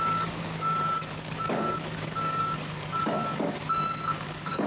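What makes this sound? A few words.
backup alarm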